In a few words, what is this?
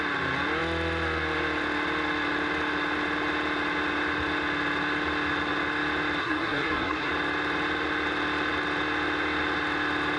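race car engine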